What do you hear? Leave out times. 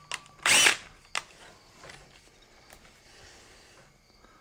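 An old cordless drill run in bursts while drilling into the rack: two short spin-ups.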